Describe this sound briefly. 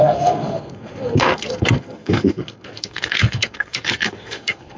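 A hooked chain pickerel being landed.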